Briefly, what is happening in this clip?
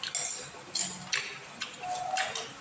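A metal spoon clinking and scraping against a plate as food is scooped up.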